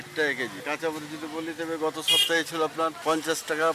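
A man talking in Bengali close to the microphone, with a brief, loud, hissing sound just past halfway.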